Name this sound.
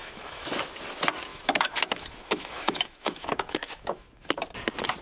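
snow chipping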